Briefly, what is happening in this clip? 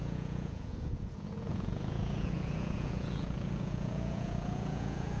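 Go-kart engine heard from the driver's seat, running hard with a steady buzz, with another kart's engine close by.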